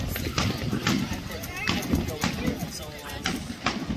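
Aerial fireworks shells bursting overhead: a run of about seven sharp bangs over four seconds, over a continuous low rumble.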